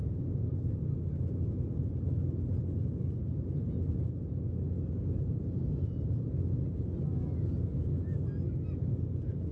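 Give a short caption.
Cabin noise of an Embraer 190 jet on its takeoff run and initial climb, heard from a window seat. Its twin turbofan engines at takeoff power make a loud, steady, low roar.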